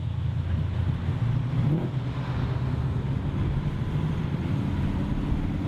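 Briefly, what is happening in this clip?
Cars' engines rumbling as they cruise past one after another.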